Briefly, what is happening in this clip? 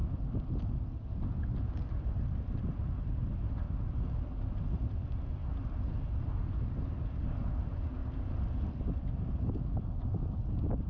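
Wind buffeting the microphone of a handlebar-mounted action camera on a moving road bicycle: a heavy, steady rumble.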